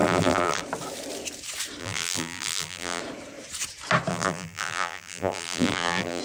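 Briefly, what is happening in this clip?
Bench drill spinning a drum sander attachment against the edge of a wooden lyre frame: a steady rubbing hiss with a few brief louder scrapes.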